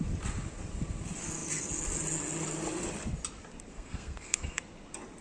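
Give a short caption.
Drive motor of a motorized sliding rooftop running steadily.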